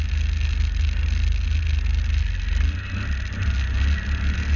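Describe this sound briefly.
Can-Am X mr 1000R ATV's V-twin engine running as the machine is ridden, with a deep steady rumble.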